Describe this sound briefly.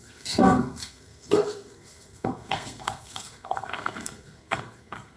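A knife cutting through a lemon and knocking sharply on a bamboo cutting board.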